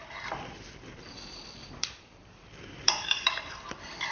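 A spoon clinking and scraping against a container and dish as requeijão cream cheese is spooned over the filling: a single sharp click about two seconds in, then a quick run of clicks about a second later.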